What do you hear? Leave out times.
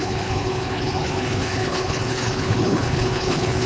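Diesel-electric locomotives of an approaching freight train, a GE ET44AC leading with an AC44C6M, running with a low, steady engine drone that grows louder as the train nears.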